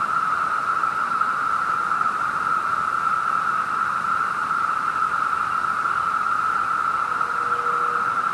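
Chorus of Brood II periodical cicadas massed in the trees: a steady, unbroken drone, sort of like a car alarm.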